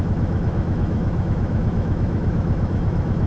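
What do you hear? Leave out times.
Truck engine idling: a steady low drone that does not change.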